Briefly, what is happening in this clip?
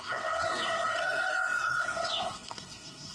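Animal calls.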